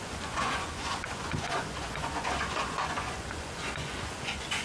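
Light, irregular clicks and taps of a model jet's plastic canopy and cockpit insert being handled in the hands.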